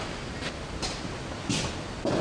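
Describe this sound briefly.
Plastic clicks, knocks and scraping as the grille's plastic retaining clips are popped loose and the grille is worked free of the 2012 Chevrolet Silverado 3500HD's front end. Scattered single clicks.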